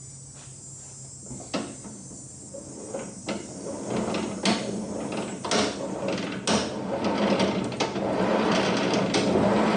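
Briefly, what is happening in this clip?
Hands working grease into a Poulan Pro PR241 snow thrower's ring gear and pinion gear and wiping around them: scattered sharp metal clicks and knocks.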